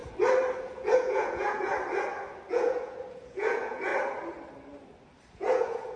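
A dog barking repeatedly, about eight loud barks at uneven intervals, each starting sharply and fading within about half a second.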